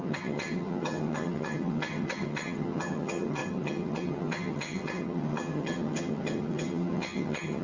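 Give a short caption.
Hand hammer blows on a red-hot 1095 steel knife blank held on an anvil.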